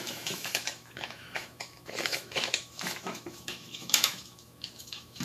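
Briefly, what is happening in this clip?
Plastic zip bag of a diamond painting tool kit crinkling and rustling irregularly as it is handled and opened and the small plastic tools inside are pulled out.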